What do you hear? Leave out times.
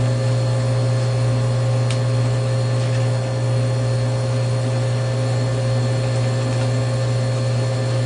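Steady low electrical hum, with a few faint light clicks.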